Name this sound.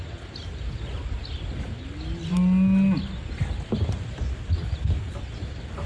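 cattle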